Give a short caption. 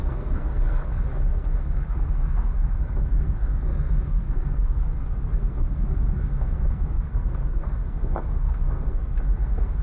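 Car driving along a rutted, potholed dirt road, heard from inside the cabin: a steady low rumble of road and engine.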